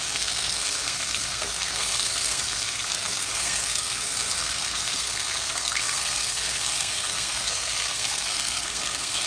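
Flour-coated chicken strips deep-frying in hot oil: a steady, even sizzle.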